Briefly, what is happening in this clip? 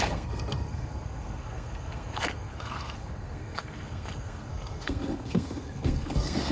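Handling noises in a car's rear cabin.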